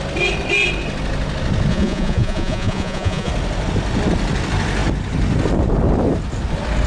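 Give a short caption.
Vehicle engines and road noise running steadily.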